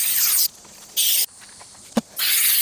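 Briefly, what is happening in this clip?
Thompson's water sealer hissing from a spray can in four bursts.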